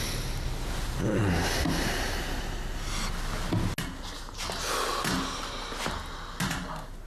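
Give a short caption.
Forearm crutches knocking on a hard floor as a man walks on them.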